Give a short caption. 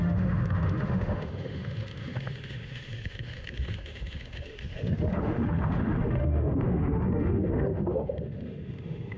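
Scuba diver breathing underwater through a regulator.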